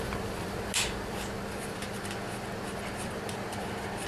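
A single sharp click of hard 3D-printed plastic parts, about a second in, as the sight body is slid along its adjustment, with a few faint handling ticks and a low steady hum underneath.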